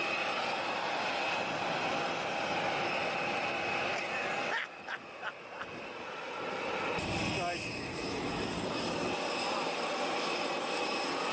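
Steady whine of jet aircraft engines running on the apron: a rushing noise with high steady tones over it, dipping briefly twice about four and a half seconds in.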